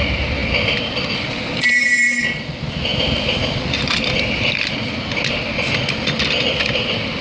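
Battery-powered toy domino train running: its small motor and plastic gears whir steadily, with a sharp click about one and a half seconds in and scattered plastic clicks and clatter through the middle.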